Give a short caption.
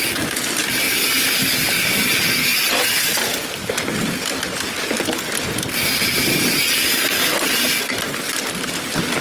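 YT Jeffsy 27 mountain bike ridden fast over sandy dirt singletrack: tyre noise on the ground with rattles and occasional sharp knocks from the bike, and the rear hub's ratcheting freehub clicking whenever the rider coasts instead of pedalling.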